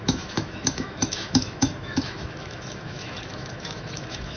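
Wire whisk clicking and scraping against a glass mixing bowl while beating butter, about three or four sharp clicks a second at first, then quicker, fainter strokes from about two seconds in.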